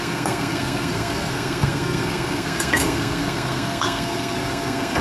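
Steady low kitchen hum with four light clicks and taps as a plastic oil bottle and utensils are handled at a gas stove.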